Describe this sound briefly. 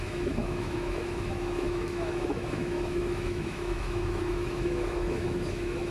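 Engine of a motorized outrigger boat running steadily underway: a constant drone with one steady hum over the rush of wind and water.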